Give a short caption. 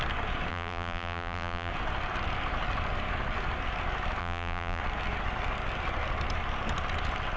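Model train running along the layout track: a steady whine with a low hum and the rolling noise of its wheels on the rails, picked up close by the camera riding on the train.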